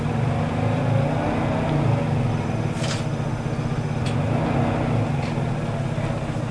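Scania L94UB city bus under way, heard from inside its Ikarus E94 passenger cabin: a steady low engine drone, with a couple of faint clicks or rattles about three and four seconds in.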